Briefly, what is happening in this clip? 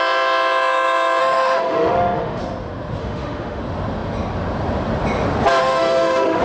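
Freight train led by a GP38-2 diesel locomotive.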